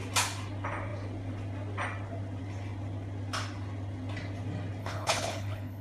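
A steady low hum under a handful of short, sharp knocks and rustles, the loudest about half a second in and near the end.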